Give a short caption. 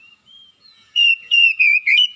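Oriental magpie-robin singing: four loud bursts of rich, rapidly varied whistled phrases, with softer twittering between the bursts.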